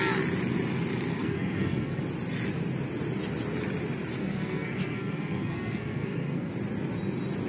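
Steady drone of road traffic, cars and motorcycles running along the street, with no distinct pass-by standing out.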